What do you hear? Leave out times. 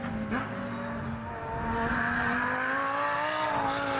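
GT3 race cars at full throttle passing one after another, about four in turn, each engine note rising as it accelerates.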